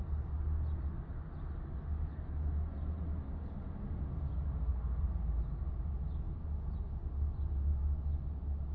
hoscheid, sound sculpture, lauschinsel - hoscheid, sound sculpture lauschinsel
a second recording of the same place, here with a new headphone application that is attached to the wooden tubes of the installation.
Projekt - Klangraum Our - topographic field recordings, sound sculptures and social ambiences